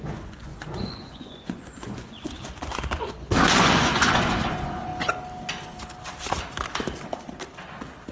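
Welsh Mountain ram trotting around a pen, its hooves clicking and thudding on the straw-and-muck bedding. There is one loud thump about three and a half seconds in as the ram bumps past close against the metal hurdles.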